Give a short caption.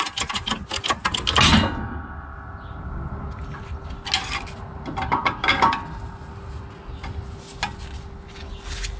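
Hydraulic shop press pressing the shaft out of a diesel vacuum pump, with fast metallic clicking while the press is worked.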